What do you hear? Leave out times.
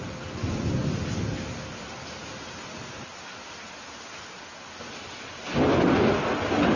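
Steady rain with thunder.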